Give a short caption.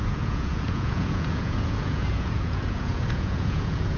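Steady city street traffic: motorbikes, tuk-tuks and cars passing, a continuous rumble of engines and tyres that swells a little as vehicles go by.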